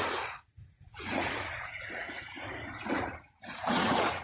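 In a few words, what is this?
waves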